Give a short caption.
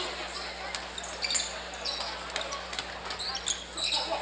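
Basketball bouncing and players' feet on a hardwood gym floor during live play, over spectators talking and calling out in the gym.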